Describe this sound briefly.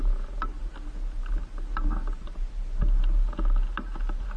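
Mountain bike riding over a rough dirt track: a steady low rumble with irregular clicks and rattles from the bike jolting over the ground.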